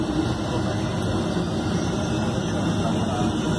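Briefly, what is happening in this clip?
Boeing 757's Rolls-Royce RB211 turbofan engines at taxi power, heard inside the passenger cabin: a steady rumble.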